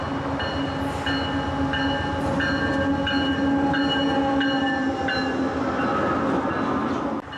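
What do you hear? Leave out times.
Canadian Pacific freight train led by GE AC4400CW and ES44AC diesel locomotives approaching and getting steadily louder, with engine and wheel noise.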